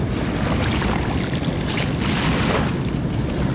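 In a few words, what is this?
waves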